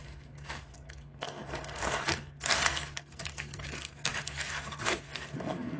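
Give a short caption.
Kitchen prep sounds.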